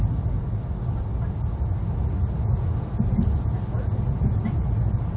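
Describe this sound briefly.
ITX-Saemaeul electric multiple-unit train running at speed, heard from inside the passenger car as a steady low rumble.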